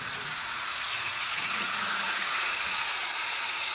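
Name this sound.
toy train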